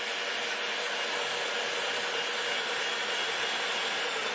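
Birmingham LUX 1440G engine lathe running with its spindle at high speed, in high gear and on the two-speed motor's high setting: a steady, even whir of motor and headstock gearing, with a faint steady hum.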